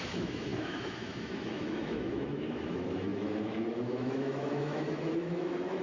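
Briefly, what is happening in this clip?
Soviet metro train with 81-714.5M cars setting off from the station.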